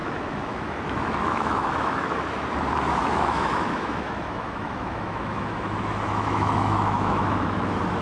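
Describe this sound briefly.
Diesel buses running and pulling away among road traffic, the noise swelling and fading as vehicles pass.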